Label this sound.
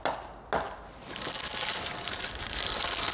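drawknife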